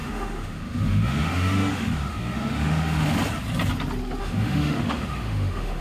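Maruti Gypsy 4x4's engine revving up and down under load as it crawls over boulders in a rocky stream bed, with a few sharp knocks partway through.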